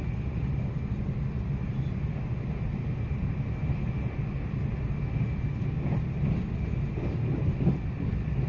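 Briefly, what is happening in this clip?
Steady low rumble of a Meitetsu 2200-series electric train running at speed, heard inside the passenger cabin, with a faint steady high whine on top.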